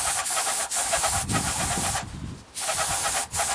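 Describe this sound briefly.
Graco airless paint sprayer at work, a hiss with a steady hum that cuts in and out many times as the spray gun is triggered on and off.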